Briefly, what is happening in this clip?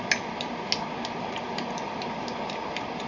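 Green-lipped mussel shells clattering against each other and the bowl as they are tipped into a pot of broth.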